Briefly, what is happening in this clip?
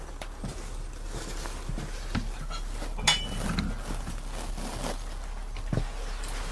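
Compost being dug out through a cut in a plastic grow bag: scattered scraping, rustling and light clinks of a small tool.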